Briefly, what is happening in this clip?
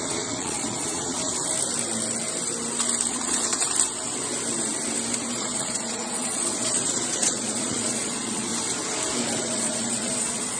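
Upright vacuum cleaner running steadily as it is pushed over carpet, a continuous motor drone with a steady high whine.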